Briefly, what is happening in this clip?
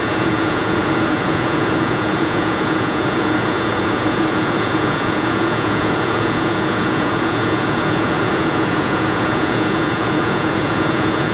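Cabin noise of a Boeing 747-400 landing.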